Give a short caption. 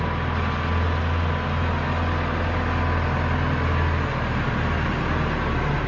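Fermec loader's diesel engine running steadily, its pitch rising and falling with the throttle as the loader carries and dumps corn-stalk bedding, with a few sharp knocks from the loader and bucket.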